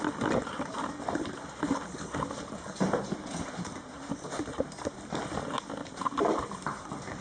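Five-week-old German Shorthaired Pointer puppies scuffling together on a tile floor: irregular clicking and pattering of puppy claws on the tile, with a few louder thumps.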